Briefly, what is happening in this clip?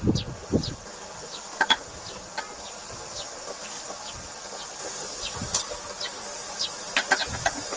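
Insects buzz steadily in the background, with a few scattered knocks of a metal ladle against an aluminium cooking pot.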